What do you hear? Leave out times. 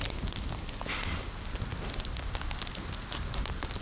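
Crackling, crunching deep snow as a bulldog wades and pushes its nose through it, scattered sharp clicks throughout, with a few short breathy snorts.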